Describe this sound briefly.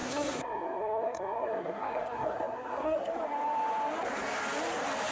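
Toyota Yaris WRC rally car's turbocharged 1.6-litre four-cylinder engine revving hard at speed on a snow stage, the engine note rising and falling as the driver changes gear and lifts off. Several passes are cut together.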